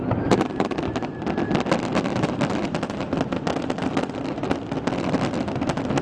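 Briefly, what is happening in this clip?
Aerial fireworks shells bursting in quick succession, a continuous barrage of bangs and crackling.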